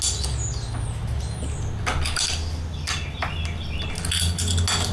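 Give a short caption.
Scattered light metallic clicks and clinks, with short high bird chirps early on, over a low steady hum.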